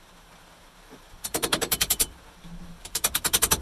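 Two quick runs of light hammer taps on a bent steel flat-bar ring clamped in a bench vise, about ten sharp metallic taps a second, the first starting about one and a half seconds in and the second about three seconds in.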